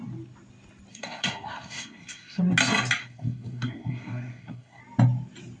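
A knife clinking and scraping against a ceramic plate while cutting a semolina griddle bread: a few short knocks, a longer scrape about three seconds in, and one more knock a little after five seconds.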